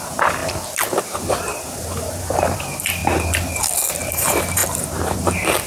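Close-miked chewing of a mouthful of rice and curry eaten by hand: an irregular run of wet mouth clicks and smacks.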